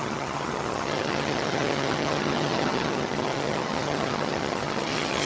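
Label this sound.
river rapids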